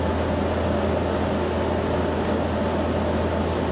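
Steady background hum with an even hiss, unchanging throughout: constant machine room noise such as a fan or air conditioning.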